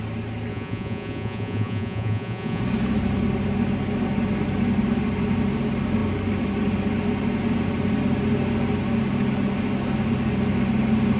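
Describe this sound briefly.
Narrowboat engine running steadily.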